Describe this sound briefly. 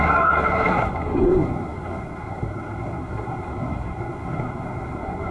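Electric drive motor of a S12X Vita Monster mobility scooter whining steadily as it rolls along.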